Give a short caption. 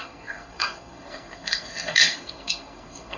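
A glass jar being opened and handled at a kitchen counter: a string of small, sharp clicks and taps from the lid, glass and fingers.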